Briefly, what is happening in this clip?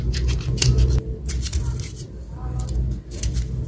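Small plastic parts being handled: a plastic gear and hub pressed and turned inside a foam tyre ring, giving irregular light clicks and scrapes over a steady low hum.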